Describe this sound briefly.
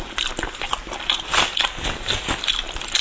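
Biting into and chewing a large piece of meat on the bone: dense, quick wet mouth clicks and smacks.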